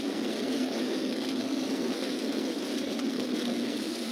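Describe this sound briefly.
Pro Stock drag cars' V8 engines idling near the starting line, heard as a steady loud drone.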